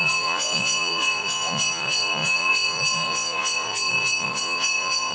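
Hand-held brass puja bell (ghanta) rung rapidly and steadily during the lamp offering (arati), about four strokes a second with a bright ringing that carries between strokes, over a murmur of voices. It stops abruptly near the end.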